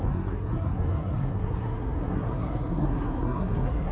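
Steady cabin noise of a 2011 Range Rover L322 with the 5.0-litre supercharged V8 at high autobahn speed: a constant low drone of engine, tyres and wind, with a few faint steady tones and no change in pitch.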